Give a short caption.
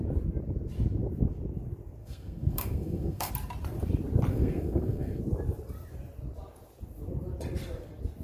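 Steel practice swords, a rapier against a jian, striking each other in sparring.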